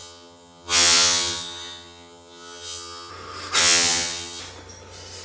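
A man's forceful breathing out under the strain of heavy dumbbell curls: two loud puffs of breath, about a second in and near four seconds, with fainter breaths between.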